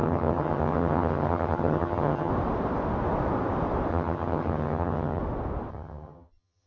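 A steady low rumbling noise, fading out about five and a half to six and a half seconds in.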